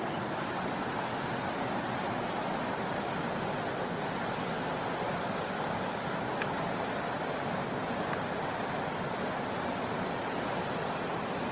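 River water rushing steadily, a constant even sound of flowing water.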